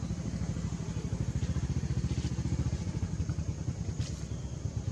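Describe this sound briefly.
A motor running steadily with a fast, even low throb.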